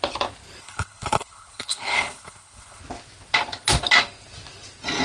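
Gas stove burner being lit with a hand-held spark lighter: a few sharp clicks about four seconds in, the loudest sounds here. Softer knocks and short scraping noises come before and after them.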